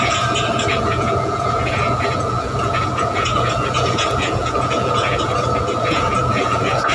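Intercity bus cabin noise while driving: the engine's steady low drone with a thin steady whine above it, heard from up front beside the driver.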